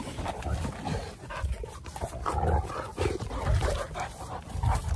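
Cane Corso dogs growling and huffing at close range in rough play, a run of short low rumbles about once a second.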